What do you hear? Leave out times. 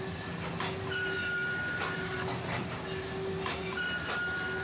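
Metal shaping machine cutting a steel bar.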